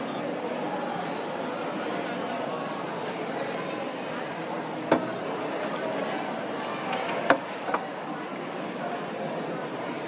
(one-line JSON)
{"title": "Muhlenberg College, West Chew Street, Allentown, PA, USA - Dining hall at 7pm", "date": "2014-12-04 19:00:00", "description": "recording taken in the dining hall at 7pm, the peak time to get dinner", "latitude": "40.60", "longitude": "-75.51", "altitude": "117", "timezone": "America/New_York"}